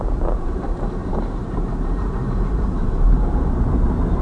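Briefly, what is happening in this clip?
Steady low rumble of a car driving, heard from inside the cabin by a dashcam.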